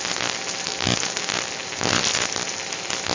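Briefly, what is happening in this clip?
Steady crackling static with many sharp, irregular clicks and pops.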